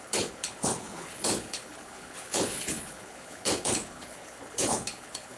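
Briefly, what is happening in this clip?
Hand hammer striking red-hot steel on an anvil, forging a ball peen hammer head.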